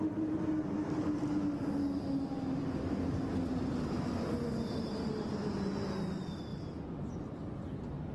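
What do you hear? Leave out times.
Electric city trams running on street track.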